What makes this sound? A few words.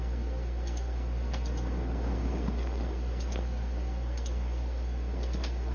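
computer clicks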